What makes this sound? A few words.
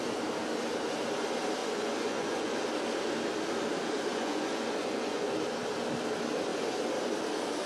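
rushing noise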